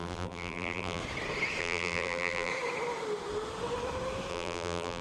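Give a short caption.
Electric racing go-kart's motor whining, its pitch rising and falling as the kart speeds up and slows through the corners, over a steady rumble of the wheels and chassis. A few short tyre squeals come in the turns.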